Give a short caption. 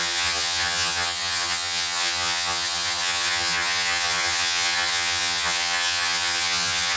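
Cime di rapa (turnip greens) frying in olive oil in a frying pan with a steady sizzle, stirred and turned with a wooden spoon.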